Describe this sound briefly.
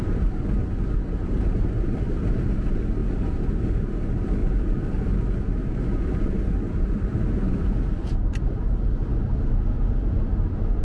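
Car driving along the road: a steady low rumble of tyres and engine.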